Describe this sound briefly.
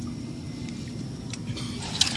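Handling noise: faint scrapes and clicks as fishing tackle and the catch are handled, over a steady low rumble.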